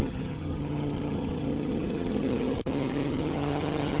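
Suzuki Boulevard M109R's 1783 cc V-twin engine pulling under acceleration. Its pitch drops with a gear change about half a second in, then climbs steadily through the next gear. There is one split-second dropout near the end of the third second.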